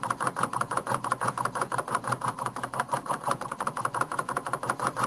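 Homemade Stirling engine running with a rapid, regular mechanical clatter, turning on stored heat after its alcohol flame has gone out.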